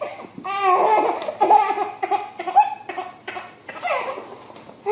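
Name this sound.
baby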